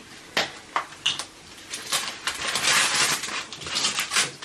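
Scattered light clicks and rustling from hands rummaging through small objects while searching for a coin, with a sharper click near the end.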